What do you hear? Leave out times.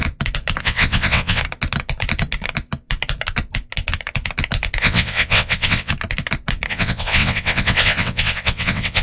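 Continuous fast typing on a Zuoya GMK84 (Boyi LS01) mechanical keyboard with KTT Kang White linear switches and dye-sublimated PBT Cherry-profile keycaps: a dense, steady stream of keystrokes, close-miked.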